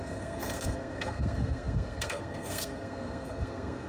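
Small clicks, light knocks and rustling from hands rummaging through small items, with a few soft low thuds near the middle, over a faint steady hum.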